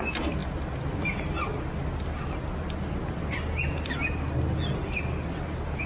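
A small bird chirping, short high calls repeated every second or so, over a faint steady low background.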